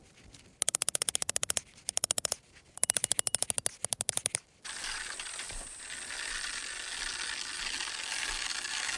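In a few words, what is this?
ratchet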